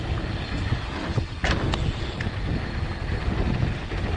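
Mountain bike rolling down a dry dirt singletrack: wind rushing over the microphone and the tyres running on dirt, with a few sharp clicks and rattles from the bike, the loudest about one and a half seconds in.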